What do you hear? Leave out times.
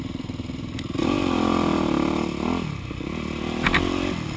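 Yamaha dirt bike engine ridden on a trail, revving up and falling back again and again as the throttle is worked.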